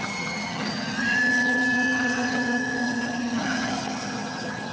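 Radio-controlled model floatplane flying past, its motor and propeller giving a steady drone that rises slightly in pitch and grows louder about a second in, then eases off toward the end.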